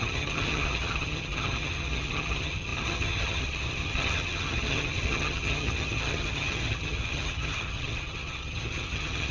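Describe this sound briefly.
Wind rushing over a helmet-mounted camera's microphone on a moving motorcycle, with the bike's engine running underneath at road speed.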